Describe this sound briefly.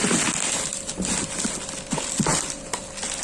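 Plastic bubble wrap crinkling and rustling as it is handled and pulled off a cardboard box, with irregular crackles and scrapes.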